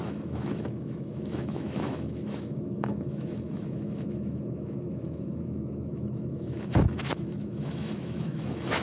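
Close handling noise while mixing food by hand: rustling and scraping near the phone over a steady low hum, with one loud knock about six and a half seconds in, a smaller one just after, and a softer knock near the end.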